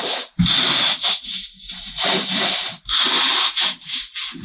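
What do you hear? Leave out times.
Kinetic sand being pressed and crushed with a wooden stick: gritty crunching and rubbing in irregular strokes.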